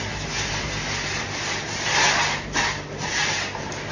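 Hands rubbing and rolling semolina grains in a large bowl: a soft, gritty rustle that swells a little about two seconds in.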